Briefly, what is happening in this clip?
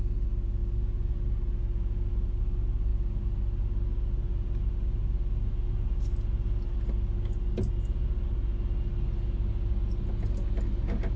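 Car engine idling, heard from inside the cabin while stopped: a steady low rumble.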